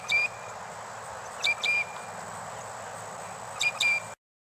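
Loggerhead shrike calling: three short bursts, each two sharp notes, about every two seconds, over steady background hiss.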